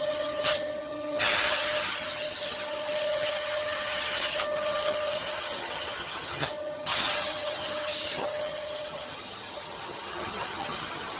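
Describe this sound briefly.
2 kW IPG fiber laser cutting machine cutting 5 mm stainless steel plate: a loud, steady hiss of assist gas from the cutting head.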